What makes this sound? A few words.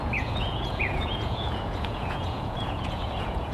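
footsteps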